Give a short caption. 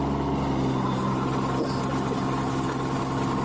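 Kubota B2441 compact tractor's diesel engine working hard under load as it drags its cage wheels and rotavator through deep mud.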